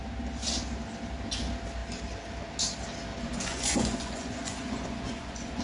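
Chopsticks clicking and scraping against plates and bowls during a meal: a few light clicks, the loudest about three and a half seconds in, over a steady faint hum.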